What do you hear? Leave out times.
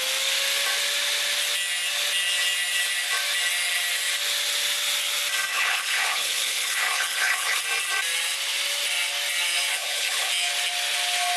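Electric right-angle sander with a sanding disc spinning up and grinding steadily against an aluminium wheel rim, cleaning up the area around a crack.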